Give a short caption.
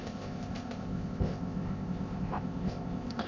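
Steady electrical hum of the recording setup, with a few faint computer-mouse clicks.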